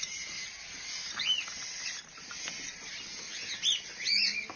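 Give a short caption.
Cockatiels and lovebirds in an aviary chirping.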